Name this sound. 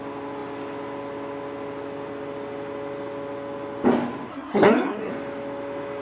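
crane hoist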